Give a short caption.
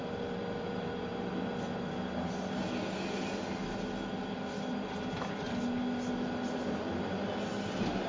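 Volvo EC380D excavator's six-cylinder diesel engine and hydraulics running steadily under working load, heard from inside the cab, a drone with several steady tones. Scattered rattles and knocks occur throughout.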